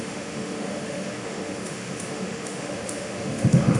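Steady mechanical room hum, like a running fan, with a few faint light clicks. A short low sound rises just before the end.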